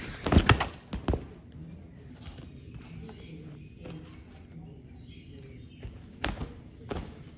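A cat pouncing and scrambling inside a crinkly pop-up fabric play tunnel: short bursts of rustling and thumps, the loudest cluster about half a second to a second in, and more near the end.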